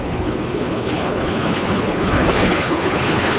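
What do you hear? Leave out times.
Boeing 777 jet engines running as the airliner rolls along the runway after landing: a steady jet rumble with a low drone that grows louder as it passes close.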